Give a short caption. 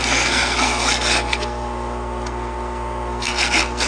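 A Stihl 2-in-1 Easy File rasps across the cutters and depth gauges of a chainsaw chain held in a vise.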